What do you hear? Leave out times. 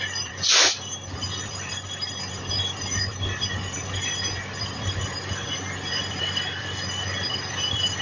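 Truck-mounted borewell drilling rig running steadily while drilling: a low engine hum under high, steady ringing tones from the drill string.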